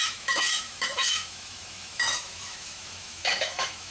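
Mutton being stirred into sizzling onion-tomato masala in a frying pan, a utensil scraping the pan in quick strokes over a steady sizzle: a cluster in the first second and a half, another at about two seconds and two more near three and a half seconds.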